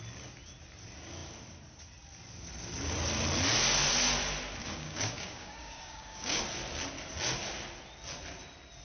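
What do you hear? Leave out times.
Monster truck's supercharged V8 engine revving in repeated surges as the truck spins in circles on the arena dirt.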